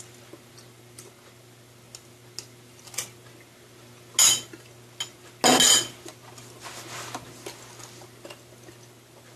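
Metal fork clinking against a ceramic bowl while eating. A sharp clink comes about four and a half seconds in, and a louder double clatter a second later as the bowl and fork are set down.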